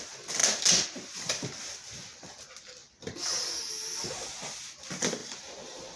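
Cardboard rustling and scraping as a shipping box's flaps are handled and the boxed air fryer inside is slid out: a run of short rustles, then a steadier scrape about three seconds in.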